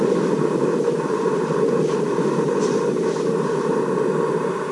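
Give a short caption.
Steady low rushing noise with a faint thin tone above it, the room tone of a quiet house picked up by an action camera, with a few faint light clicks.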